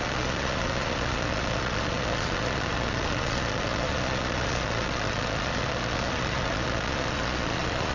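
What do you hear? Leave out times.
Farm tractor engine running steadily, driving a carriage sawmill through its PTO shaft.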